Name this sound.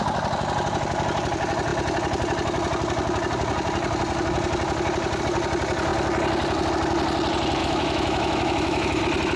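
diesel engine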